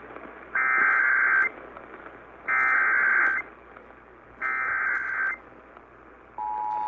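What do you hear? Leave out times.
Emergency Alert System broadcast over AM radio, heard through a Sangean CL-100 radio's speaker over AM static.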